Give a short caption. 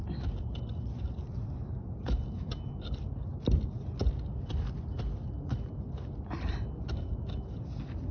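Hand-weeding in a garlic bed: a string of short snaps, clicks and rustles as weeds are pulled from the soil.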